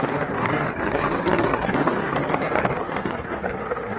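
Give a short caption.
Kart engine running under load, heard from the driver's seat, its pitch climbing several times as it picks up speed out of the corners, over a dense rush of wind and engine noise.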